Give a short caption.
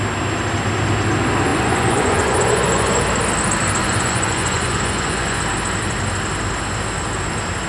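Two cars driving past, one after the other, each swelling and fading away.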